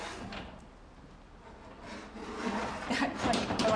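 A hand tool scraped against the surface of a painting panel. There is one scrape at the start, then a quicker run of scraping strokes that grows louder over the last two seconds, as wet paint is worked off so the area can be repainted.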